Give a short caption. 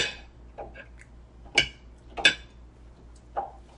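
Metal fork clinking and scraping against a plate of fried rice.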